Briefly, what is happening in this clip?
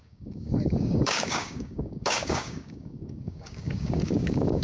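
About nine 9mm pistol shots from a Glock 34 during a practical-shooting stage course of fire. The shots come singly and in quick pairs, unevenly spaced as the shooter moves between positions. A low rumble fills the gaps between them.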